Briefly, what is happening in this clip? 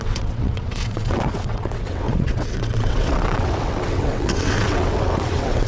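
Wind buffeting the microphone during a ski run, a steady rushing noise with a low rumble.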